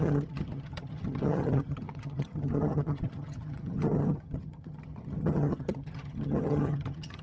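Car windshield wipers sweeping in the rain, a swish about every second and a bit, over a low steady rumble.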